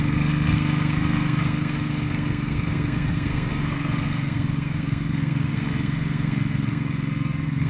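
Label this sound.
motorcycle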